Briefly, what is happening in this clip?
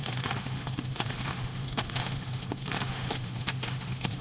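Blocks of gym chalk (magnesium carbonate) crunching and crumbling as hands squeeze and break them over loose chalk powder: a dense run of sharp, irregular crackles and crunches, played sped up.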